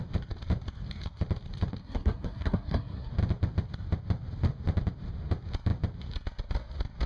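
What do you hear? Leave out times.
Fireworks finale barrage: a dense, continuous volley of shell launches and aerial bursts, the bangs overlapping with no gap, starting abruptly at full strength.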